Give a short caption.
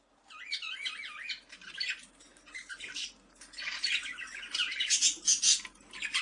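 Budgerigars chattering and squawking in rapid, high-pitched runs of calls.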